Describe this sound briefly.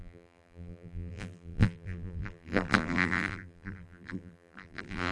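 Leafy brush rustling, with a run of sharp clicks and knocks from the rod and gear being handled among the weeds.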